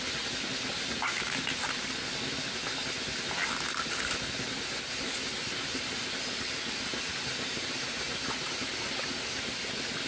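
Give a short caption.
Steady hiss of running stream water, with scattered sharp clicks and knocks.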